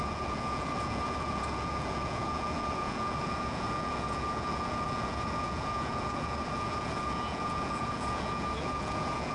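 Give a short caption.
Cabin noise inside a Bombardier CRJ-900 airliner on final approach: a steady rush of airflow with a constant high whine from its CF34 turbofan engines.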